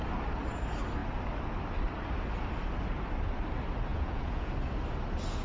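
Steady city traffic noise: an even hum with a low rumble, recorded on a small camera's built-in microphone.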